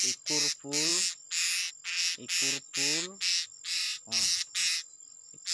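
Insects, likely cicadas, calling in rapid rhythmic pulses of about two to three a second over a steady high whine. A few short, low, rising vocal sounds come in between the pulses.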